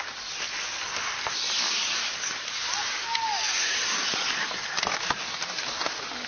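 Ice hockey play on a rink: skate blades scraping the ice in a loud hiss that swells about one and a half and three and a half seconds in, with sharp clacks of sticks and puck and distant shouting voices.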